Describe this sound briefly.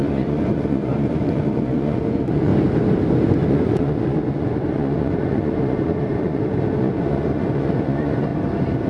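Cabin noise of a Boeing 737-800 descending on approach with flaps extended: a steady rush of airflow and the hum of its CFM56 jet engines, with a few steady engine tones over the noise.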